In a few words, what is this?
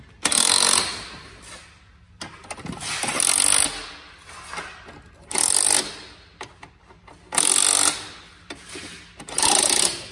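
impact driver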